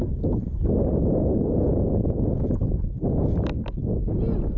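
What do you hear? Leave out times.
Wind rumbling on the microphone while a kayak paddle dips and splashes in the water.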